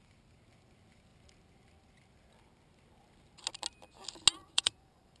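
Handling of a fishing rod and reel in a kayak: a quick cluster of clicks and knocks starting about three and a half seconds in, ending in three sharp clicks.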